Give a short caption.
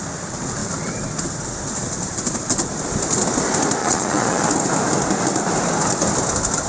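Miniature railway train running along the track, its carriage wheels rumbling and clicking over the rails.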